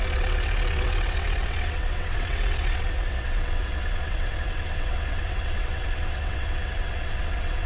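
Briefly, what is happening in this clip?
Caterpillar 205LC excavator's diesel engine running steadily as the machine swings its upper body round.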